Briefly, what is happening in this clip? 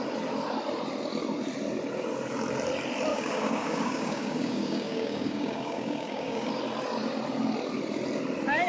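Several quarter midget race cars' small Honda engines running together as the pack laps the oval, a steady drone.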